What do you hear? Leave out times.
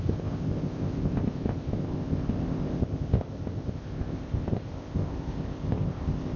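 Strong wind buffeting the microphone: a loud, unbroken rumble that rises and falls with the gusts, over choppy sea water.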